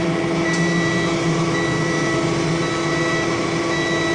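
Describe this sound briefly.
Articulating boom lift humming with several steady held tones as its work platform rises.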